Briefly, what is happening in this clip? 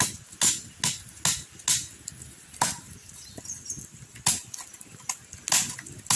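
Machete blade chopping a thin wooden stick held on a log.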